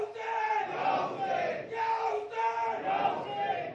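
Loud voices chanting in long held notes, one short phrase after another about once a second, ringing in a reverberant hall.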